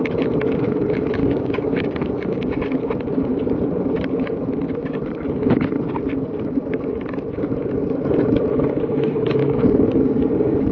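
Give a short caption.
Motorcycle engine running steadily while riding, with tyre hiss on a wet road and rain pattering on the microphone.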